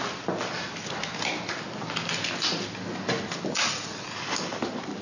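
Irregular light clicks and knocks of objects being handled, with one sharper knock about four seconds in.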